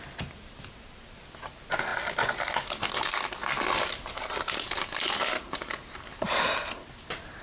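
A Pokémon card booster pack wrapper being torn open and crinkled by hand, starting about one and a half seconds in and crackling for a few seconds, with a shorter crinkle near the end.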